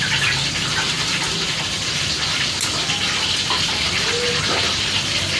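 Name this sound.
tin strip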